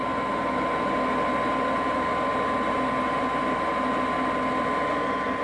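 Propane furnace in its startup sequence before the burner lights: the draft inducer motor runs steadily with a constant high whine over its hum.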